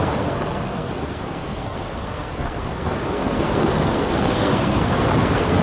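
Rushing sea-and-wind ambience: a steady surf-like noise that swells and eases over a few seconds.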